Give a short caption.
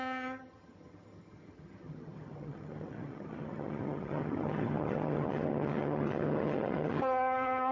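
Czech electric locomotive passing close by, its running noise carrying a rising whine.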